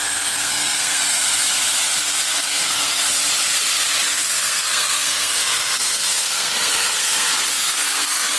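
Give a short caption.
Steam locomotive hissing steam in a loud, steady stream.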